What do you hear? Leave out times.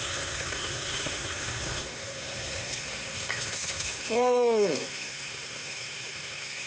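Hand-cranked 3D-printed plastic filament rewinding machine turning steadily, its spools and crank giving a continuous mechanical rattle as filament is wound from the unscrewed master spool onto a new spool.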